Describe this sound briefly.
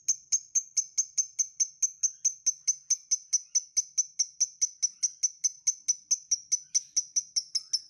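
Fischer's lovebird singing a long ngekek, a rapid, high chattering trill of fast repeated notes.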